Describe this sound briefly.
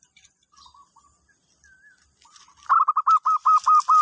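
Zebra dove (perkutut) cooing.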